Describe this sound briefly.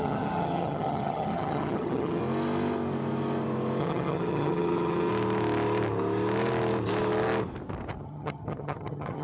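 An early-1970s Dodge Charger muscle car's V8 accelerating hard down a drag strip, its pitch climbing and dropping back several times as it shifts up through the gears.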